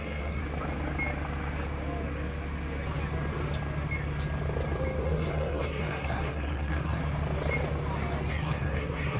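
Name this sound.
engine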